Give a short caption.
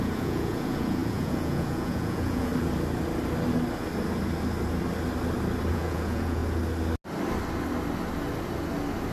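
Police AgustaWestland helicopter running on the ground, its turbine engines and rotor making a steady loud noise with a deep hum.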